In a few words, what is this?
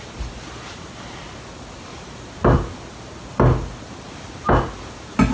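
knife on cutting board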